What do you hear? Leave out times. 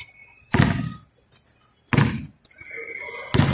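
Basketball dribbled on a concrete court.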